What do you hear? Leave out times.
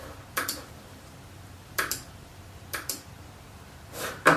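Irregular clicking of a computer mouse and keyboard: about a dozen short clicks, some in quick pairs.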